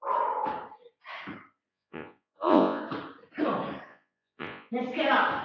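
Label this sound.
woman's voice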